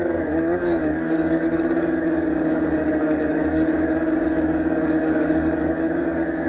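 Tarot Ironman 650 drone's electric motors and propellers running in flight, heard from the camera on board. It is a steady multi-tone whine that wavers in pitch briefly about half a second in as the motors adjust.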